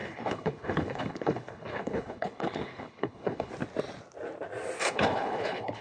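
Clear hard-plastic packaging of a mini football helmet crackling and clicking as it is handled and the helmet is pulled out, with a louder crack about five seconds in.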